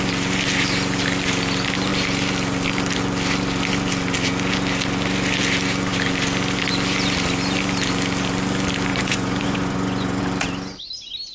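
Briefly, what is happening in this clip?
Small electric motor of a miniature sand-screening machine running steadily, driving a crank that shakes a wire-mesh sieve, with a light rattle of black beans and sand on the mesh.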